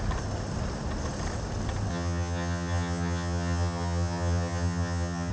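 Steady low electrical hum with an even hiss underneath: the background room noise of a church's recording system, with a few faint ticks.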